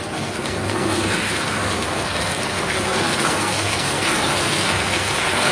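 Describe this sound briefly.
Chicken and potato curry bubbling and sizzling in a pan as its gravy cooks down, stirred with a spatula. A few sharp knocks of the spatula hit the pan, and the bubbling grows gradually louder.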